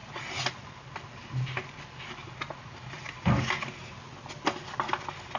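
Square sheet of paper being folded and creased by hand on a wooden tabletop: scattered crinkles and crisp creasing clicks, with a louder knock about three seconds in.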